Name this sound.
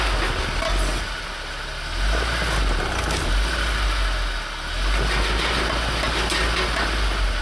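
SUV engine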